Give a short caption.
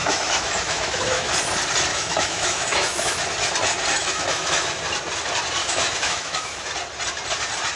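Freight train wagons rolling past on steel wheels, clicking over the rail joints over a steady rumble and hiss.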